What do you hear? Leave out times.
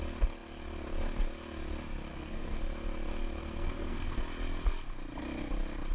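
Enduro dirt bike engine revving and pulling as the bike rides a rough forest trail, its pitch rising and falling with the throttle.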